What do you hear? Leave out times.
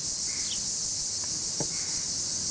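Steady, high-pitched insect chorus, with a few scattered sharp knocks and faint short chirps.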